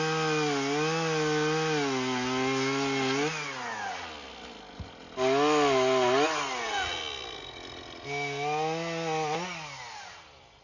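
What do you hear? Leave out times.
Two-stroke chainsaw cutting the tops off cedar fence posts, several cuts in a row.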